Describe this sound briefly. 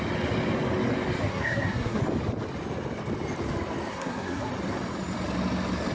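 Buses manoeuvring through a bus station: their engines run steadily as they drive and pull away, under a continuous traffic rumble.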